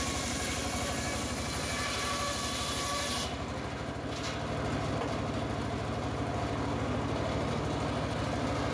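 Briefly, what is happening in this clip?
Engine-driven homemade circular saw bench running steadily.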